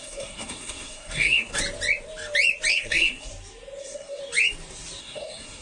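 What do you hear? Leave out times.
Cockatiels calling in short, high chirps.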